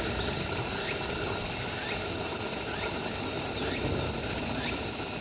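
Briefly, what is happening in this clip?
Steady high-pitched insect chorus throughout.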